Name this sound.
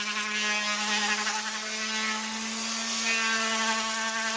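sander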